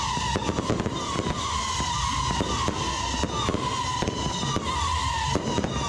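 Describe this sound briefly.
A continuous fireworks barrage of rising shells and fountains, firing without a break: a dense stream of short, repeated whistles over constant crackling and popping.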